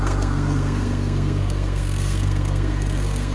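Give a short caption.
Fishing boat's engine running steadily, a low even hum.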